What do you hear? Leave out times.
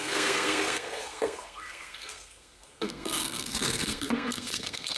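Water poured from a plastic tub into a galvanized steel wheelbarrow: a loud rush of water.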